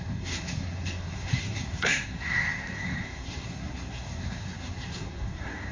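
A crow cawing a little past the middle, with a fainter call near the end, over a steady low background hum. A single sharp click comes just before the first caw.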